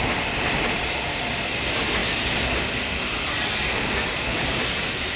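Steady, even rushing hum of an E233-series commuter train standing at the platform with its onboard equipment running, blended with the drone of the station around it.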